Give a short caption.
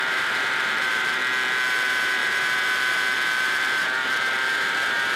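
Ripmax RC Spitfire model's motor and propeller in flight, heard up close from the nose.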